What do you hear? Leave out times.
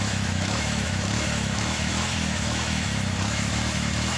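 Bajaj three-wheeler's single-cylinder four-stroke engine running, heard close at the exhaust tailpipe. It runs steadily.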